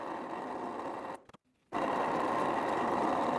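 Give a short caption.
Old benchtop pillar drill running and boring into pallet wood, a steady whirring grind.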